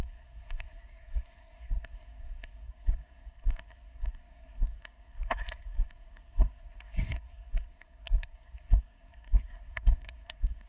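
Raindrops striking the camera's housing: irregular dull taps and thuds, roughly one or two a second, with a couple of louder splashes about halfway through.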